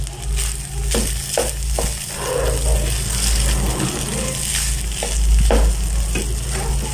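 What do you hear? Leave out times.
Garlic and rice sizzling in hot oil in a frying pan, making sinangag (Filipino garlic fried rice).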